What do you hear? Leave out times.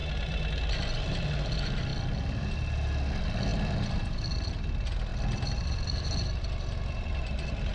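Ural sidecar motorcycle's air-cooled flat-twin engine running steadily under way.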